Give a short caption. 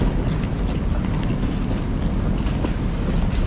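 Steady low rumble and wind noise on the camera microphone: the background of a railway station platform.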